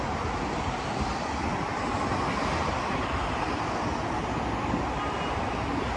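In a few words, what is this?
traffic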